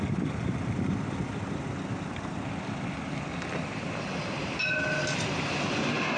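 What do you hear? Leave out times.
Alstom Citadis tram approaching and passing close by on ballasted track.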